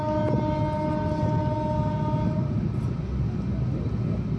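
Locomotive horn sounding one long, steady blast of about two and a half seconds, cutting off sharply. Under it and after it comes the continuous rumble and rattle of a train running at speed.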